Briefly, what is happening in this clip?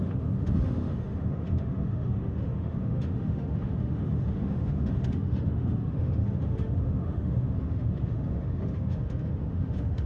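Car cabin noise while driving: engine and tyre noise heard from inside the car as a steady, low, even rumble.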